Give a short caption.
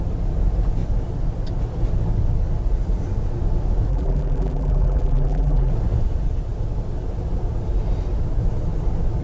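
Steady low rumble of a car driving on an asphalt road, engine and tyre noise heard from inside the cabin.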